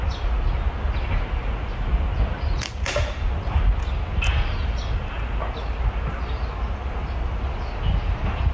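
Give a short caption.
Slingshot shots.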